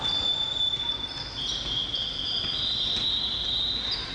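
Basketball shoes squeaking on a court floor: several high, overlapping squeals, some held for a second or more, over the steady noise of the gym.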